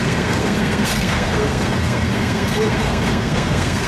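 Freight train of coal hopper cars rolling past: a steady rumble of steel wheels on rail with clicks over the rail joints and a couple of faint, brief wheel squeals.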